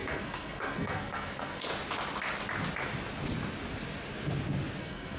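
Brief, sparse clapping from a small audience: a dozen or so scattered claps over about three seconds. Two low bumps follow near the end.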